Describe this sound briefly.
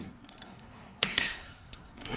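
Hand ratchet clicking.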